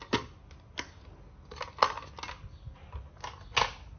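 Sharp clicks and knocks from handling a Zojirushi rice cooker's detachable inner lid as it is taken out of the cooker's lid. There are five or so separate clicks, the loudest about two seconds in and another just before the end.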